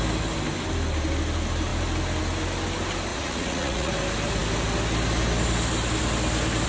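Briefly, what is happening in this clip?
Motorboat engine running steadily.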